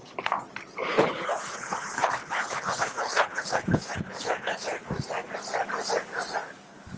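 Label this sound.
chalkboard eraser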